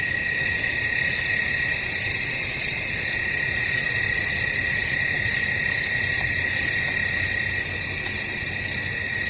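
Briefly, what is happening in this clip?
Rainforest night chorus of insects and frogs.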